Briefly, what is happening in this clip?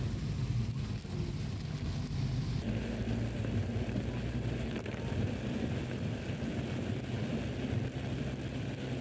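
Inside a car driving on a wet road in heavy rain: steady engine hum and tyre hiss, with rain beating on the windshield.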